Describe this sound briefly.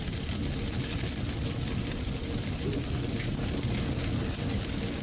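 Wood fire in a fireplace crackling.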